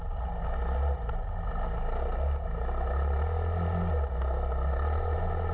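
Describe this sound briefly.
Enduro motorcycle's engine running under throttle.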